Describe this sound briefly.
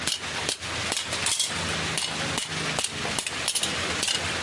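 Hammer blows on a chisel cutting the outline of a steel cleaver blank. The strikes start quick and uneven.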